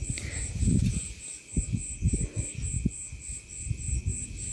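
Soft rustling and bumping of cotton fabric and thread being handled close to the microphone, loudest about a second in. Behind it a cricket chirps steadily in an even pulse, about four a second, over a thin high whine.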